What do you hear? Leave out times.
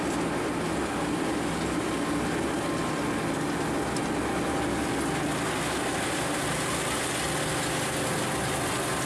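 Rhaetian Railway rotary snow blower Xrotmt 95403 at work clearing the track: a loud, steady mechanical drone with a strong hiss as the rotor throws snow.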